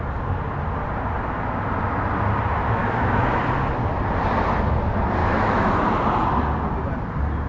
Uintah Street, Colorado Springs, CO, USA - Bluegrass and Traffic
Recorded from 315 Uintah. People were playing bluegrass across the street.